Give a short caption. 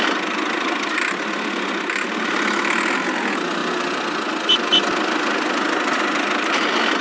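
Small battery-powered toy motor running steadily with a buzzy whir.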